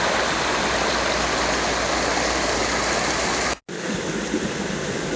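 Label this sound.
river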